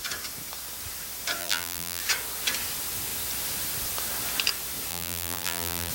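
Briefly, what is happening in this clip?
Cooking oil sizzling on a hot grill grate as an oil-soaked paper towel is wiped across it: a steady hiss with scattered sharp crackles and pops.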